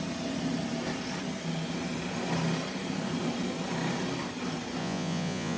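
Cordless drill running steadily under load as it bores into the sheet steel of an ATM cash cassette to drill out its lock. The motor stops abruptly just before the end.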